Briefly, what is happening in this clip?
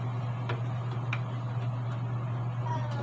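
Kitchen knife chopping bottle gourd on a wooden cutting board.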